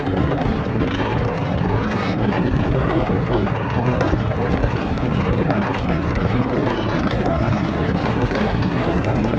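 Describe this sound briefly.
Steady rush of wind buffeting the microphone from a moving vehicle, mixed with the vehicle's running noise, with no breaks or distinct events.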